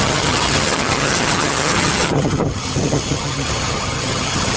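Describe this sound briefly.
Strong hurricane wind buffeting the microphone: a loud, steady rush.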